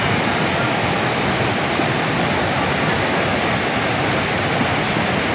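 Mountain river rushing over rocks beneath a log footbridge, a steady, unbroken noise of white water.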